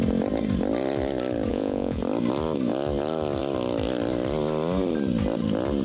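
Small motorcycle engine revving up and down over and over, its pitch rising and falling several times a second as the throttle is worked to get the heavily loaded bike over rough, rocky ground.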